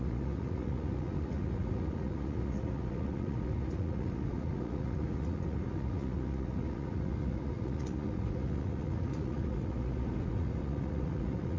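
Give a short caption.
Jet airliner cabin noise heard from a window seat during the descent on approach: the steady low rumble of the engines and rushing air, with a faint steady whine held over it.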